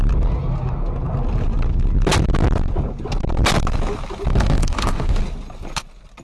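Car crash heard from the dashcam inside the car: a low rumble as the car leaves the road into trees, then a run of sharp, heavy impacts from about two to five and a half seconds in, fading near the end.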